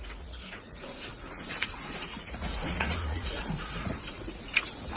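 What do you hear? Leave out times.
Close eating sounds: chewing and lip-smacking, with scattered clicks of a spoon and fingers on steel plates, over a steady high buzz of insects.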